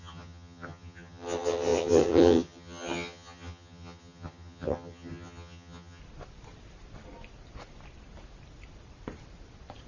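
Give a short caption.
Close-up eating sounds of pressure-cooked chicken in tomato sauce, taken straight from a plate held up to the mouth.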